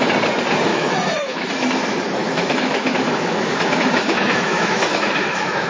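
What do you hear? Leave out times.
Passenger train passing close by.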